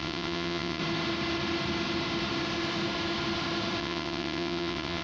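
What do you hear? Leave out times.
Steady electrical hum inside a Vario LF2 plus tram: several constant tones over an even hiss, with no rise or fall in pitch. This is the on-board electrical and ventilation equipment running while the tram stands still.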